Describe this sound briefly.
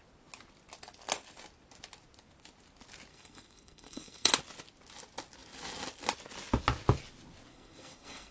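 Plastic shrink-wrap on a CD album crinkling and tearing as it is handled and pulled open, in irregular crackly bursts.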